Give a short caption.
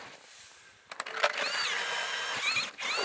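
Power ice auger boring a hole through lake ice.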